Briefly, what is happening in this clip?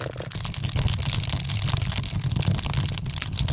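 Wood fire burning in a small steel stove firebox, with rustling and crackling as wood and bark are handled and fed in through the open door.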